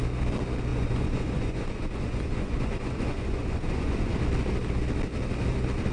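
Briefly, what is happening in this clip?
BMW R1200RT motorcycle's flat-twin engine running while riding at a steady pace, under a steady rush of road noise.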